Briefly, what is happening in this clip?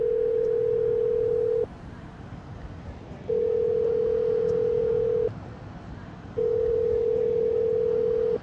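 Ringback tone of an outgoing mobile phone call while the other phone rings.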